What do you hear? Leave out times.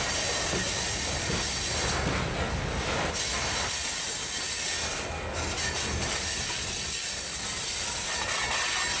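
Loaded coal hopper cars rolling past on curving track: steel wheels rumbling on the rails, with a high-pitched wheel squeal that fades briefly a few times.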